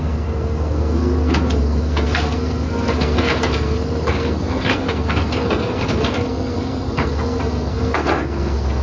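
Caterpillar 320B excavator's diesel engine running steadily under load, with repeated knocks and clatter of dirt and rocks dropping from its bucket into a steel dump-truck bed.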